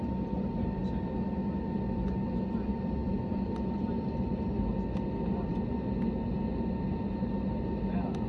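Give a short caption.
Airbus A320neo cabin noise while taxiing.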